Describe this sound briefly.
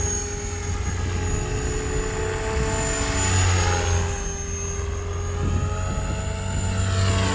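KDS Innova 550 electric RC helicopter flying 3D aerobatics on short 520 mm main rotor blades: a steady high whine under the rotor sound, and blades slapping the air.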